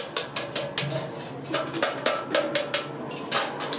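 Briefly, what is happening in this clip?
Stainless-steel stove parts clinking and tapping as they are handled and fitted together, a quick run of sharp metallic clicks and knocks.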